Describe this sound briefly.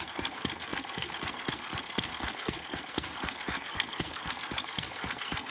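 1926 International Harvester M Type 3 HP single-cylinder hit-and-miss stationary engine starting up.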